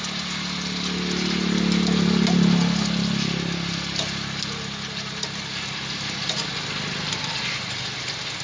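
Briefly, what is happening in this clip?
Beef slices simmering in their juices in a pan: a steady bubbling hiss with small crackles.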